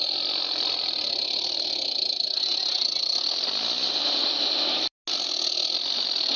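Diesel engines working hard under load: a Mahindra 475 DI tractor straining to haul a loaded sand trolley up out of deep sand, with a JCB backhoe loader running alongside as it pushes. The sound cuts out completely for a moment about five seconds in.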